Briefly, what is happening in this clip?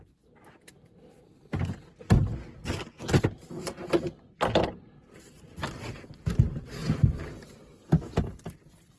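Irregular clicks, knocks and rustling of gloved hands handling and fitting a replacement furnace igniter and its bracket into the burner compartment.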